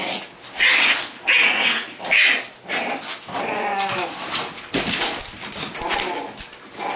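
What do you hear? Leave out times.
English bulldog puppies playing with an adult bulldog, growling and whining.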